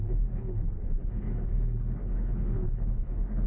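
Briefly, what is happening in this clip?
New Holland B95B backhoe loader's diesel engine running steadily.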